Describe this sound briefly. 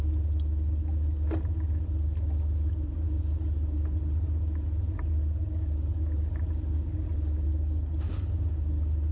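Boat motor running steadily at trolling speed, a continuous low rumble with a steady hum over it, and a few faint knocks and clicks of gear on the boat.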